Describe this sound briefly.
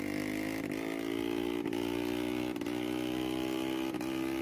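Engine of a custom 'extreme' Vespa scooter running on the road.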